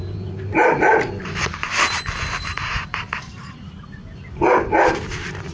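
Two loud double calls from an animal, one about half a second in and another near the end, with a sharp click and some rustling between them.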